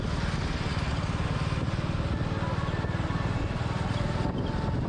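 Royal Enfield motorcycle engine running steadily at road speed, a rapid even exhaust beat, heard from on the moving bike with wind and road rush.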